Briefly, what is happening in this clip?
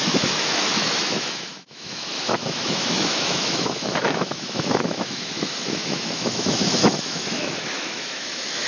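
Typhoon-force wind gusting hard and buffeting the microphone, with wind-driven rain.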